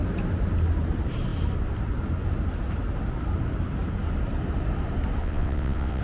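Steady low rumble of downtown street traffic, with a faint click about a second in.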